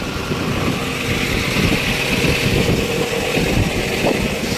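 A vehicle engine running steadily nearby, a low rumble with a hiss that swells in the middle.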